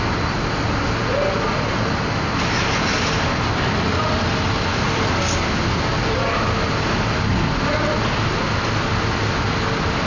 Colombarium ventilation pelouse
Fête des Morts
Cimetière du Père Lachaise - Paris
Ventilation, sous la pelouse (interdite)